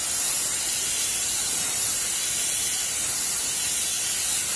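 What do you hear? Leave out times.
Steam cleaner jetting steam, a steady high-pitched hiss.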